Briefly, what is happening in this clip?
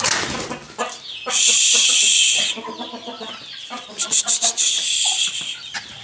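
Chickens and young chicks clucking and calling as they move about freshly let out of their coop.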